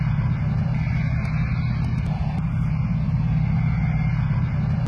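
Steady low rumble of heavy vehicle engines running, with an abrupt change in the sound just before the end.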